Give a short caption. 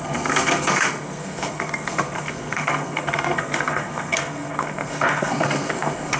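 Hand screwdriver driving small metal screws into a plastic PC case front panel: irregular ticks, clicks and scraping, with a few louder knocks, over a steady low hum.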